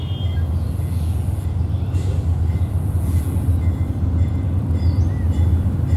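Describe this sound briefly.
Sound of an HO scale model diesel locomotive: a steady diesel engine rumble that slowly grows louder as the train approaches, with a few short high chirps.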